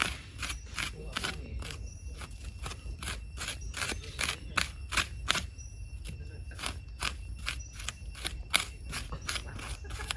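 Bare hands scraping and scratching through dry sandy soil in quick repeated strokes, several a second, stopping near the end. A faint steady high tone runs underneath.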